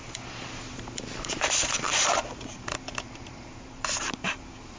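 Rustling and scraping on cloth and carpet as a cat scrambles about a person's legs, with a few sharp clicks. The loudest rustle falls a little under two seconds in and lasts under a second.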